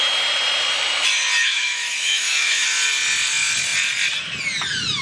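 Makita circular saw running at speed with a steady whine, cutting through a 2x1 treated-timber batten for about three seconds from a second in. Near the end the motor winds down with a falling whine.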